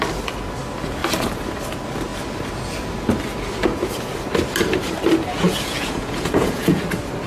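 Corrugated cardboard mailer boxes being handled and folded: scattered taps, knocks and scrapes of cardboard flaps and walls, a few at first and then in quicker succession through the middle.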